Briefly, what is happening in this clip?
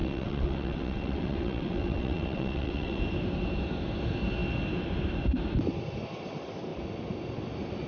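Jet airliner departing.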